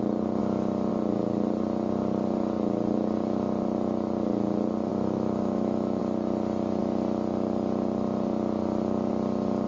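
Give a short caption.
A motor or engine running steadily.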